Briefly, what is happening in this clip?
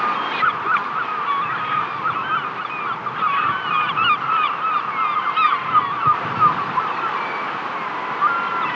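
A flock of birds calling all at once: a dense, continuous chatter of many short calls with scattered longer whistled notes above it. A faint steady wash of surf lies beneath.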